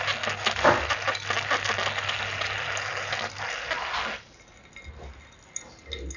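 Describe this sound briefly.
TONE Touch 03 brewer pouring hot water from its showerhead onto coffee grounds in a paper filter, over a steady low machine hum.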